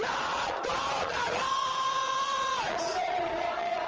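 A man's loud wordless cry into a microphone. It swoops up at the start and is held for about three seconds, then drops and runs into a second held cry at a lower pitch. Underneath is the noise of a congregation praying and shouting aloud.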